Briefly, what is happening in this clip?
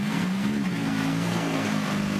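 Supercharged 2.4-litre four-cylinder engine of a 2012–2015 Honda Civic Si on a chassis dyno: it runs steadily at low revs.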